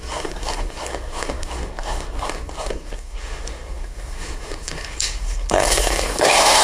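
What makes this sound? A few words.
electric drill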